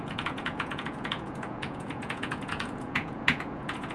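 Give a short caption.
Continuous typing on a Ducky Zero 2108S mechanical keyboard with clicky Cherry MX Blue switches: a rapid, irregular, noisy clatter of key clicks.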